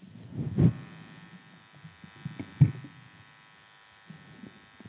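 Low thumps of handheld microphones being handled over a PA system, the two loudest about one and three seconds in, with a steady electrical buzz from the sound system setting in about a second in.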